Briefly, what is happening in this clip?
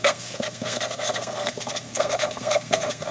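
Felt-tip pen writing on paper: faint, short scratchy strokes as a few words are written.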